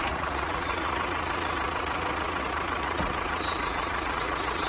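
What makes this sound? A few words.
tractor engine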